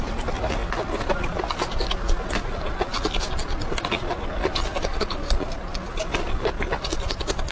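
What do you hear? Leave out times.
Close-miked eating: chewing and crunching of raw red chili peppers and a steamed stuffed bun, a steady run of sharp crunches and wet mouth clicks and smacks.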